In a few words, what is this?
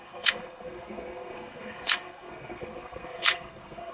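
mouse click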